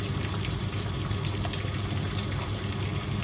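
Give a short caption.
Water simmering in a stainless steel double-boiler pot, melting soy wax in a pouring pitcher set in it: a steady, soft bubbling hiss over a low hum.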